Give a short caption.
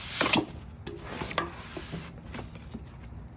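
Cardboard packaging being handled and its flaps pulled open.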